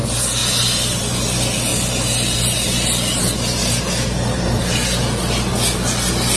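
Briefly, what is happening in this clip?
Oxy-fuel torch flame hissing steadily while it melts casting metal in a crucible.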